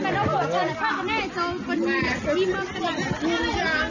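Overlapping chatter from several people talking at once.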